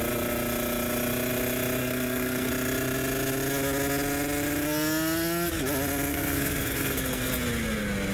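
Kawasaki Ninja RR 150 two-stroke engine under way, its revs climbing slowly for about five seconds. A quick upward flare follows, then the revs drop sharply about five and a half seconds in and ease down to a steadier, lower pitch near the end.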